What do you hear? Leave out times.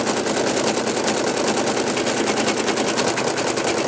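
Brother NV2600 computerized embroidery machine stitching steadily: a rapid, continuous needle clatter.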